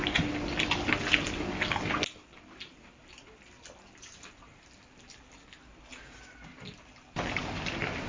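Wet, clicky eating sounds: fingers mashing rice with fish curry on plates, and chewing with lips smacking. About two seconds in they drop suddenly to a much quieter stretch of faint soft clicks, and the louder wet sounds return near the end.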